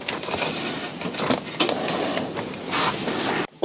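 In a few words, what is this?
screwdriver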